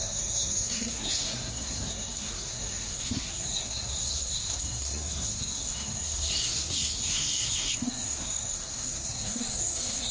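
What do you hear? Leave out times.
Steady high-pitched chorus of insects, with scattered short bird calls over it and a low rumble underneath.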